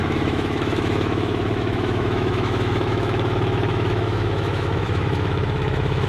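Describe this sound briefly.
A heavy tank engine running steadily at a deep idle, standing for a Panther tank's V-12 Maybach engine.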